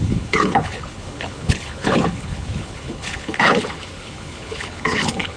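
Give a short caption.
Water splashing and dripping in a string of short bursts as a fishing net is hauled by hand out of the water onto a small wooden boat, over wind rumbling on the microphone.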